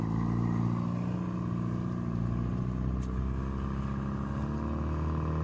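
Outrigger fishing boat's engine running steadily at a constant pitch.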